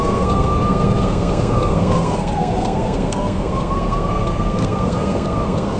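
A siren wailing faintly. Its pitch holds high, then dips and climbs back, twice, over a low steady rumble.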